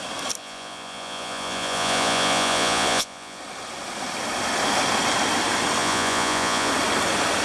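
Steady rushing of a waterfall. It is cut off abruptly about three seconds in, then swells back up and runs on evenly.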